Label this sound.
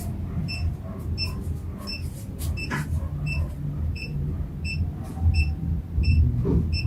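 metal locator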